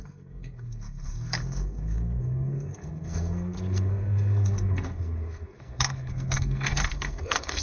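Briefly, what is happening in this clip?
Ford Focus SVT's 2.0-litre four-cylinder engine heard from inside the cabin, pulling away and accelerating, its pitch climbing.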